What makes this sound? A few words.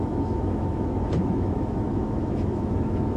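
engine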